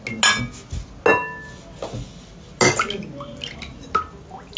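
Metal ladle clinking against a ceramic bowl and cup: three sharp clinks, the second ringing on briefly, then lighter taps. Liquid drips from the ladle between them.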